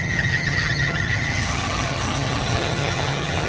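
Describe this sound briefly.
Car engines running in street traffic with a steady low rumble.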